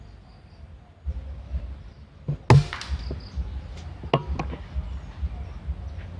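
Air rifle firing once with a sharp, loud crack and a short ring-out, followed about a second and a half later by a second, quieter sharp click.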